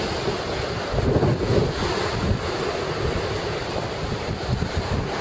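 Ocean surf washing on a beach, with wind buffeting the microphone: a steady rushing with no break.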